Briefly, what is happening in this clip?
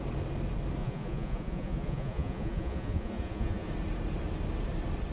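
Cessna 177 Cardinal's piston engine and propeller, heard from inside the cabin on short final and touchdown.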